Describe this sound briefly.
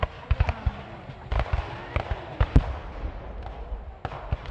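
Ragged independent fire from an infantry line of muzzle-loading rifle muskets: single shots going off one after another at uneven intervals, with no volley.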